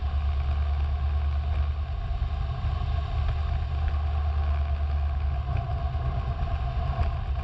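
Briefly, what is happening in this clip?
Wind buffeting the camera microphone on a fast road-bicycle descent: a loud, steady low rumble with a constant hum above it.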